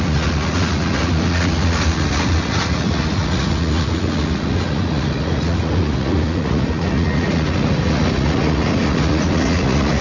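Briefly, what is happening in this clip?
Union Pacific manifest freight train's cars rolling past: a steady rumble of steel wheels on the rails with continuous clatter.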